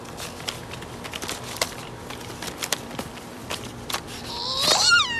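Scattered soft crunches and scrapes as a plastic toy loader is shoved through snow, then, about four and a half seconds in, a young child's loud, high-pitched whining squeal that falls in pitch.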